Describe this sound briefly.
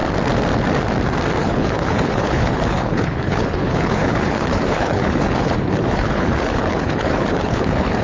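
Steady rush of wind over the microphone of a camera riding on a radio-controlled airplane in flight, mixed with the noise of its electric motor and pusher propeller running.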